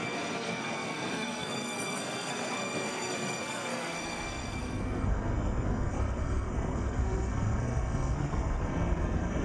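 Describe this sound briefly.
Moscow Metro train slowing into a station, its traction motors whining in several tones that glide steadily down in pitch.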